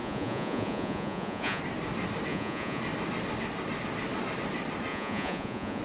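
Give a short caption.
Classic Mini's BMC A-series four-cylinder engine running steadily with a fast, rattly rhythm, and four sharp clicks heard through it.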